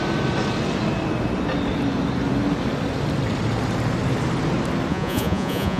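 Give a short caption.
Steady city street ambience: a continuous wash of traffic noise.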